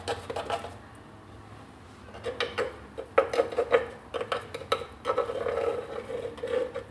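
A spoon clicking and scraping against the rim of a heavy pan while it presses the edge of harcha dough even. The first two seconds hold only a few faint taps, and from about two and a half seconds in a quick run of light knocks follows, each with a short metallic ring.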